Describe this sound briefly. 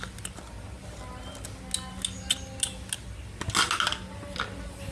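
Sharp, irregular crackling clicks of hard, glassy candy shards being crunched.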